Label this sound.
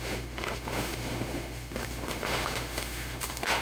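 cell phones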